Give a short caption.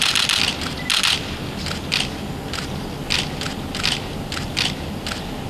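Camera shutters clicking over a low, steady room hum.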